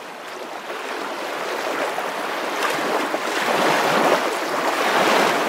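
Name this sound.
waves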